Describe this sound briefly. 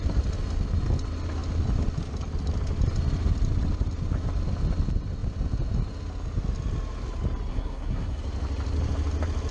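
Honda X-ADV's parallel-twin engine running at low speed while the bike rides a gravel track. Heavy wind rumble on the helmet microphone runs over it.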